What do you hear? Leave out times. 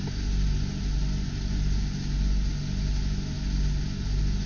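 Dometic 12,000 BTU self-contained marine air conditioner running, compressor and blower together.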